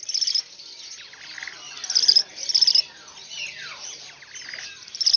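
Caged songbirds calling: pairs of short, high, trilled notes repeating about every two and a half seconds, with a couple of lower notes sliding downward in between.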